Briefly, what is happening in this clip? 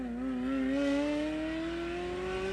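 Ferrari V8 sports car accelerating hard away, the engine note climbing steadily in pitch.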